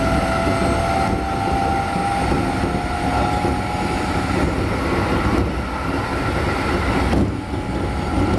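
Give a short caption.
Keikyu 1500 series electric train running under power with its Mitsubishi IGBT VVVF inverter. The inverter and traction motor whine climbs in pitch as the train accelerates, over rumbling wheel and rail noise.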